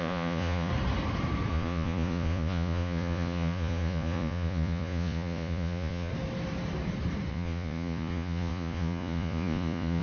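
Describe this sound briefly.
Diesel freight locomotive passing close by.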